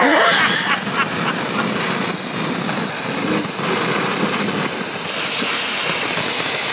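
Ground fountain firework hissing steadily as it sprays sparks, with a short shout just after the start.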